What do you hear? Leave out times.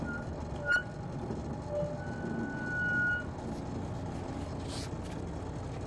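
Detroit Diesel Series 60 diesel engine of a 2002 MCI D4000 coach, heard from the rear seat inside the bus.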